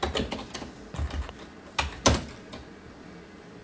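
Computer keyboard typing: scattered keystrokes as a web address is entered, with two sharper key clicks about two seconds in.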